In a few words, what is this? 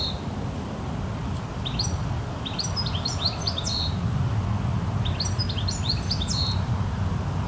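songbird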